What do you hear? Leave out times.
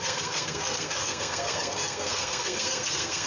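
Flour being sifted through a stainless steel mesh sieve, a spoon rubbed round inside it to push the flour through.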